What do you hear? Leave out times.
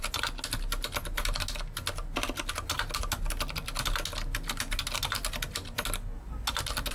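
Fast, continuous typing on a mechanical keyboard with stock Gateron Silent Brown switches in an aluminium housing: a modded MonstarGear XO V3 with a brass plate.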